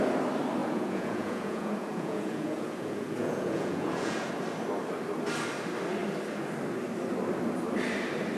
tondatei.de: klosterkirche roggenburg
klosterkirche, glocken, gebimmel
11 September, ~10:00